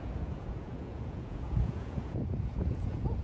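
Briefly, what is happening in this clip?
Wind buffeting the microphone over a steady wash of ocean surf.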